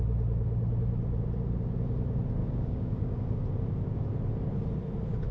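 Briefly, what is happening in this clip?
Scania P410 truck's diesel engine and road noise heard inside the cab while driving, a steady low drone with a faint high whistle.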